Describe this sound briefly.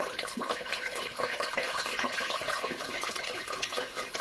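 Kitchen tap running water through the mesh sieve lid into a glass sprouting jar, filling it while the jar is swirled to rinse the seeds inside. The water rush is steady.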